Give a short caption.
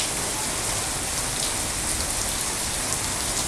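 Heavy rain falling steadily on tree leaves and the ground: a dense, even hiss flecked with the fine ticks of single drops.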